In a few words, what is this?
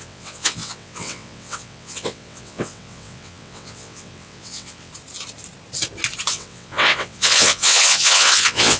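plastic bag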